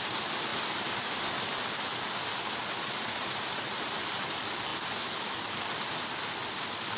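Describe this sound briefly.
Steady rain falling, an even hiss throughout.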